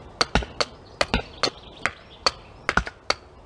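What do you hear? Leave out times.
Small hatchet chopping a point onto a thin wooden stake held upright on a stump chopping block.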